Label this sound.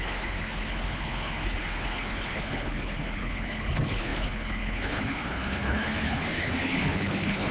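garbage truck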